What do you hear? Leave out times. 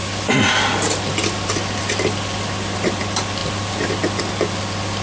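Small metallic clicks and ticks from the sheet-metal can of a transistor radio module as its tabs are prized up with a tool.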